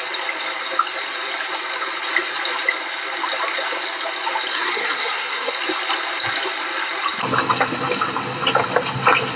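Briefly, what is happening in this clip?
Small cascade of a stream pouring over rocks: a steady rushing splash with many small droplet ticks.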